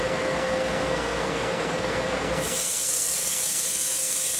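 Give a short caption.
Tanaka LMX-IIZ 6 kW laser cutter cutting 3/4-inch mild steel: a steady loud hiss from the cutting head, with a steady mid-pitched tone underneath.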